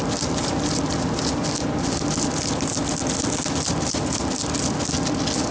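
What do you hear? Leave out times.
A rabbit chewing and biting through fresh young corn leaves.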